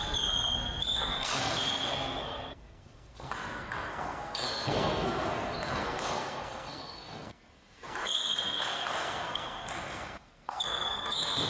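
Table tennis rally: the celluloid ball clicks off the players' rubber paddles and the table in a quick, irregular series of sharp, high-pitched pings.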